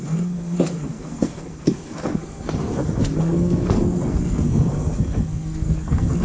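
Small aluminium boat hull being dragged over a dirt track: a grinding scrape with a low, wavering groan, broken by scattered knocks. The scraping grows denser and louder from about two and a half seconds in.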